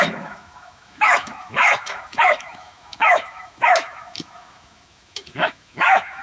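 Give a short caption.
A string of short calls, each falling in pitch, with quiet between them.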